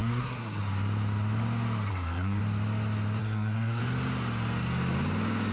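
Engine of a modified off-road trial vehicle pulling at low revs as it crawls over rocks; the revs rise and fall several times and climb near the end.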